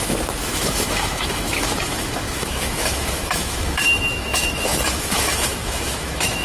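Footsteps and rustling through undergrowth, with scattered twig snaps and clicks, the sharpest about three and a half seconds in. A thin high whistle sounds for about a second just after it and again briefly near the end.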